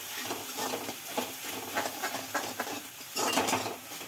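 A metal ladle stirring and scraping onion and capsicum in a metal wok (kadhai) as the vegetables sizzle. The ladle makes repeated short scraping strokes, and there is a louder burst about three and a half seconds in.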